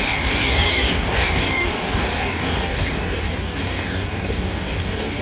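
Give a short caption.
Repeated high chirping calls, some with quick downward sweeps, over wind buffeting the microphone.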